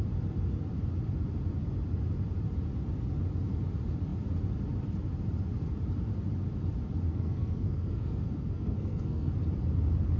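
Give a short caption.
Cabin noise inside an Airbus A319-112 on approach.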